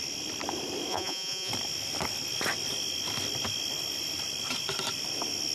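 A steady, high chorus of night insects by a pond. A few short sharp clicks and knocks are scattered through it, the loudest right at the start and about two seconds in.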